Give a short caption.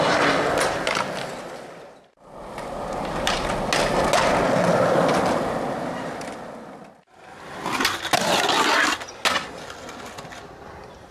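Skateboard wheels rolling on smooth concrete, broken by sharp clacks as the board is popped, hits ledges and lands. It comes in several short runs separated by brief silences.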